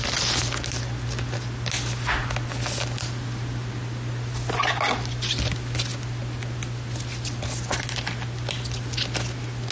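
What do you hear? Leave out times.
Trading cards and their packaging being handled out of sight: scattered crinkles and sharp clicks.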